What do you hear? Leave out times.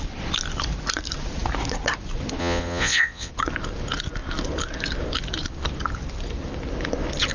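Chewing gum close to the microphone: a continuous run of irregular wet clicks and smacks.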